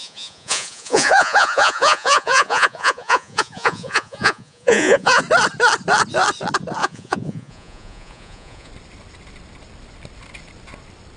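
Hard, high-pitched laughter in quick bursts, breaking off briefly about four seconds in and stopping about seven seconds in. Faint hiss follows.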